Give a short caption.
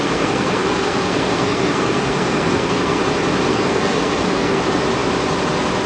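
Steady drone of a running web offset press and pressroom machinery under a hiss.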